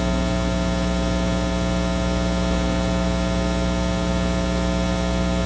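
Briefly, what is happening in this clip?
Steady electrical mains hum: a low buzz with a ladder of higher tones above it, unchanging in pitch and level throughout, with no other sound standing out.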